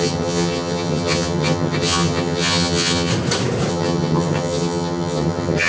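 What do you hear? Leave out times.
Irregular light clicks and clatter of goods being handled at a supermarket checkout, over a steady low hum.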